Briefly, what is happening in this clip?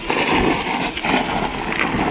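Mountain bike rolling downhill over a rough dirt and loose-stone track: tyres crunching on gravel and the bike rattling over bumps, in an uneven noisy stream with scattered small knocks.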